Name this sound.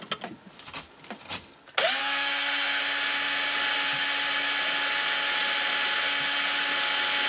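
drill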